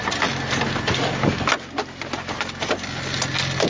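Freshly landed coho salmon flopping in a landing net on a boat's fibreglass cockpit floor: a run of irregular slaps and knocks, the loudest about halfway through, over a steady low engine hum.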